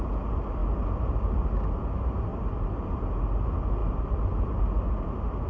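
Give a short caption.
Steady, loud low rumble inside a car's cabin while driving on a snow-covered road in blizzard winds: road, engine and wind noise together.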